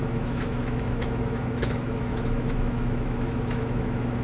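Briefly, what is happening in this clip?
Trading cards and their packs being handled: faint, scattered crinkles, slides and clicks.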